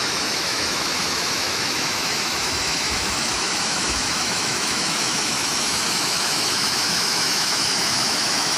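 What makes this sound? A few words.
waterfall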